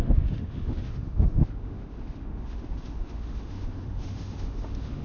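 Wind buffeting the microphone, a steady low rumble with a few short thumps about one and a half seconds in. A steady low hum joins near the end.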